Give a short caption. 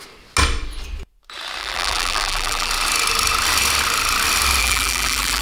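Cordless DeWalt reciprocating saw cutting through 8 mm steel rebar held in a vise.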